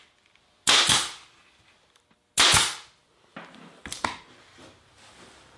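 Pin nailer firing twice, about a second and a half apart, each shot a sharp snap as a 5/8-inch pin is driven through a poplar cleat into a picture frame. A few light knocks follow.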